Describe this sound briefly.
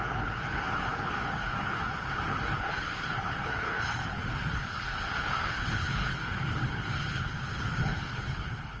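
Wind rushing over a BASE jumper's body-mounted camera microphone in flight, a loud, steady rush with a low rumble.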